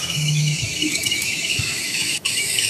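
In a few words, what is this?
hiss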